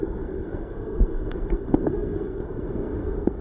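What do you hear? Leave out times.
Muffled underwater rumble and water noise picked up by a camera held just below the surface.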